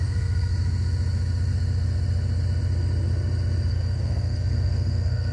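Clark forklift engine and hydraulic pump running with a steady low drone while the fully raised mast is tilted forward.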